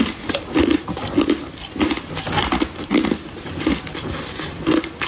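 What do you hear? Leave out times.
Crushed ice being bitten and chewed close to the microphone.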